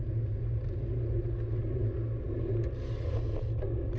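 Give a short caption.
Steady, loud rumble of wind and road vibration picked up by a handlebar-mounted camera on a bicycle rolling over pavement, with scattered light clicks and rattles.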